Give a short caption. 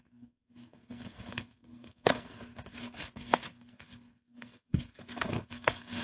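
A sheet of paper being folded and creased by hand.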